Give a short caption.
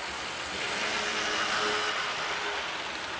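HO-scale model train running close by: a streamlined diesel locomotive's motor and gears whirring and its wheels running on the rails as it pulls the passenger cars past.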